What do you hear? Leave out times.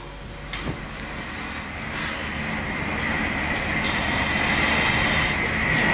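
Steam locomotive 241-A-65, a French 4-8-2 Mountain type, with a steady hiss of steam and a steady high-pitched squeal.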